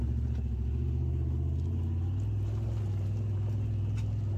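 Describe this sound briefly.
Chevrolet SUV engine pulling under load up a steep loose-rock climb.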